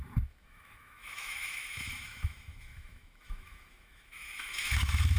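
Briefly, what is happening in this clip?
Rustling and deep bumping of gear and clothing against a body-worn camera as an airsoft player moves through the building, in surges of swishing noise.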